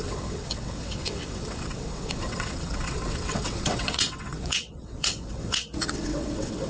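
Plastic household wall-switch mechanism being handled while wires are fitted into it: small clicks and rustling, then four sharp plastic clicks about half a second apart.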